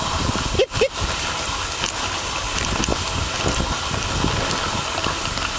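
A dog sled moving over snow behind a running four-dog team: a steady rushing hiss, briefly dipping about half a second in and again near the end.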